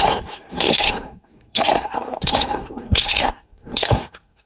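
Short-handled hand hoe striking and scraping into dry garden soil in a steady series of about six strokes, roughly one every second, stopping a little over four seconds in.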